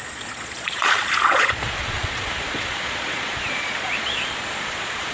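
A cast net splashing in shallow muddy water for about half a second, starting with a sharp slap about a second in. Under it runs a steady high insect drone, and a few faint bird chirps come later.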